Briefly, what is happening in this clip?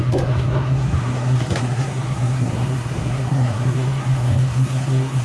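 A steady low engine-like hum runs throughout, with a few sharp knocks on top.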